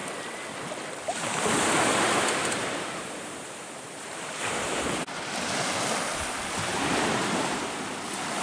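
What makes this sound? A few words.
ocean waves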